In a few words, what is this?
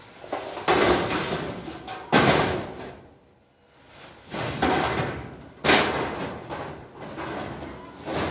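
metal roof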